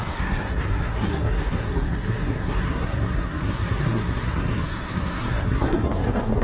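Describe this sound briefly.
Steady rumble of a moving vehicle, with wind noise on the microphone.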